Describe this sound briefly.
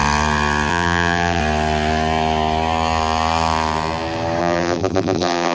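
E-Ton TXL 50 mini ATV's small two-stroke engine revving up and down under throttle on a dirt hill climb.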